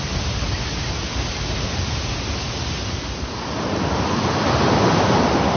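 Steady rushing of a waterfall pouring into its plunge pool, growing louder about four seconds in.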